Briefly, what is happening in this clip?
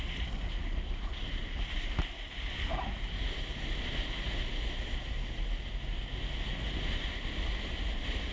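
Jet ski running at speed, heard from the rider's seat: heavy wind on the microphone over the engine and rushing water.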